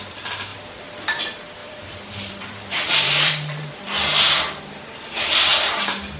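Carving knife paring wood from a wooden figure: three scraping cuts of about a second each, with a few small ticks before them.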